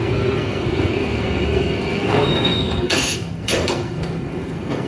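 A ductile iron pipe being set down on a stack of iron pipes. About two seconds in there is a short scrape with a brief ring, then a loud metallic clank and two lighter knocks.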